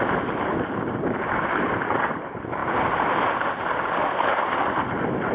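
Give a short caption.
Skis sliding and scraping over wet, rutted snow, a continuous rushing hiss mixed with wind noise on the microphone, with a few brief lulls.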